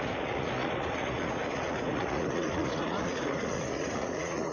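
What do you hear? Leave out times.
Motorised rice thresher running steadily: its engine and threshing drum make a loud continuous mechanical noise while threshed grain streams out of its outlet.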